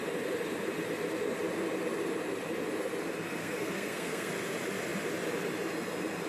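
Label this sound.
vacuum cleaner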